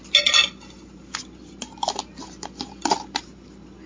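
Table knife clinking sharply against a ceramic plate twice about half a second in, followed by lighter clicks, taps and short scrapes as the knife and a plastic mayonnaise jar are handled.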